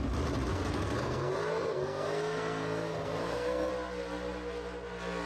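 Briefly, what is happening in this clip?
Super Gas drag car doing a burnout: the engine is revved hard and held at high revs while the rear tires spin.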